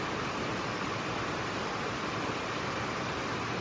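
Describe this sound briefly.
Rows of SD8100 water jet looms weaving polyester fabric, many running at once in a weaving shed. They make a loud, steady, dense mechanical noise with no pauses.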